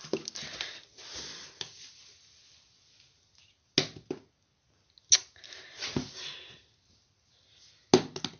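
Rustling and handling noise broken by three short sharp knocks, about four seconds in, just after five seconds and near the end: a small plastic object being flipped and knocking down on the floor.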